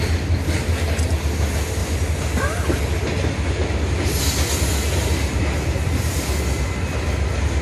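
Norfolk Southern freight train running past, a steady heavy rumble of railcars rolling on the rails.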